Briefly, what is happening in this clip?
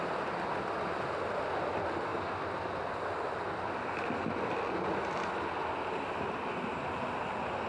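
Model train running along the layout's track, a steady rolling noise of wheels on rail.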